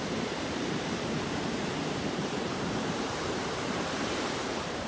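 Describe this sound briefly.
Ocean surf breaking and washing up the sand in a steady rush of water noise.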